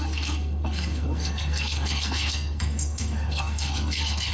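A metal utensil stirring and scraping a thick yogurt and flour batter in a stainless steel bowl, clinking against the bowl's sides, with a couple of sharper clicks about three seconds in.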